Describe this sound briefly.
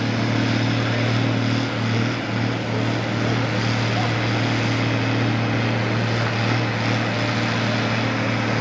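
A farm-stock diesel tractor pulls a weight-transfer sled at full throttle, its engine a loud, steady drone.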